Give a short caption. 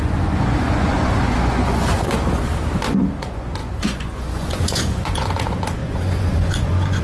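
Small metal starter-motor parts and a wrench clicking and clinking against each other and the concrete floor as they are handled.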